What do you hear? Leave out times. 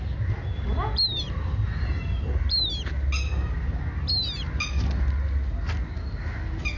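Red-wattled lapwing chick calling.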